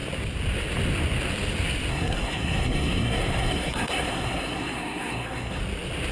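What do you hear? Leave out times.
Mountain bike rolling over a rocky dirt trail: a steady low rumble of tyres on dirt, with a few sharp clacks of the bike rattling over rocks.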